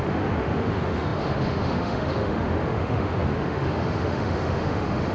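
A small bird calls twice, each a quick run of about seven short high chirps, the first about a second in and the second near the end, over a steady rushing background noise.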